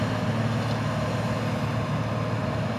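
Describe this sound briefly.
Hycat low-ground-pressure tracked drilling rig driving over grass, its engine running at a steady note that fades slowly as the rig moves away.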